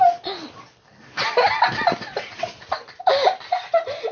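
A girl laughing in short repeated bursts, dipping briefly about a second in and then laughing harder.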